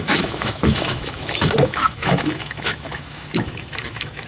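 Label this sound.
fishing reel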